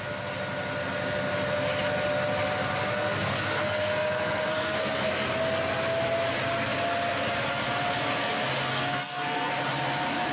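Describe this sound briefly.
Canadian Pacific diesel locomotives passing slowly, their engines running with a steady low drone and a whine that climbs slowly in pitch.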